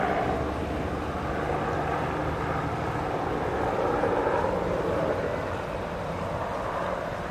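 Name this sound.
engine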